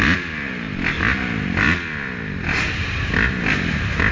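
Motocross dirt bike engines revving hard at an arena cross start, heard close from the rider's own bike. The pitch sweeps up and drops again over and over as the bikes launch off the line.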